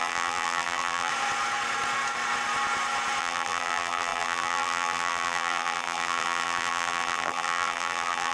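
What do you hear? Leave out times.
Chinese mini lathe running at a steady speed with an even whir, spinning an aluminum rod that is being sanded and polished against abrasive paper and a cloth.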